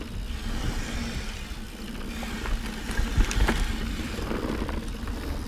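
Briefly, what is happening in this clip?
Santa Cruz Hightower mountain bike ridden fast down a dirt trail: steady tyre rumble and rattle from the bike.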